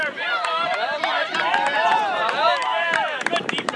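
Several players' voices shouting and yelling at once, high and overlapping, with no clear words, then a quick run of short sharp clicks near the end.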